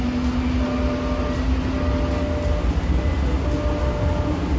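Siemens S70 light rail car running, heard from inside the passenger cabin: a steady low rumble with a motor hum that steps up in pitch about halfway through.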